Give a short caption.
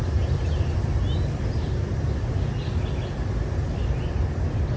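Steady low rumble of a car driving slowly, with birds chirping outside.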